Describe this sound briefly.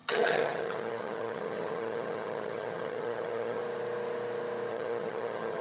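Steady electrical or motor hum from the flow visualization table's equipment.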